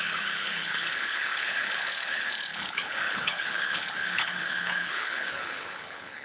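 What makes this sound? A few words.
power tool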